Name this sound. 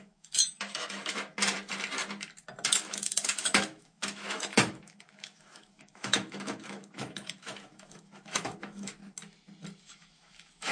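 saw chain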